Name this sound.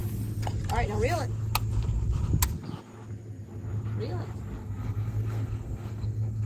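trolling motor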